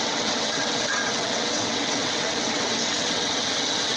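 Meat frying on a large flat iron griddle (tawa), a steady sizzling hiss from the hot oil and steam, with a few sharp metal clinks about a second in and again near three seconds.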